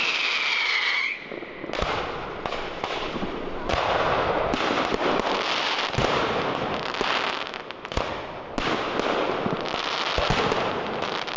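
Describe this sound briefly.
Large display fireworks going off: rapid sharp bangs of comets and aerial shells launching and bursting over continuous crackling.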